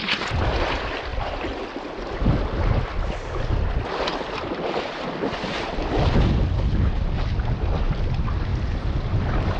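Wind buffeting the microphone over the rushing of a fast, shallow mountain river, as a steady, gusting noise.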